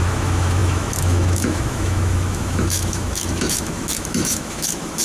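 Socket ratchet clicking and metal clinking irregularly as a stubborn small bolt on the rear hub bracket is worked loose, over a steady low hum that stops near the end.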